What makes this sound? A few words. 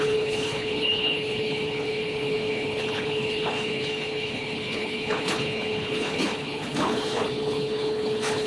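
platesetter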